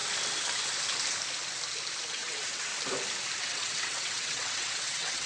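Steady rush of water in a covered drain channel, a continuous even hiss.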